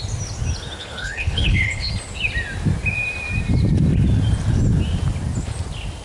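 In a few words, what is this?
songbirds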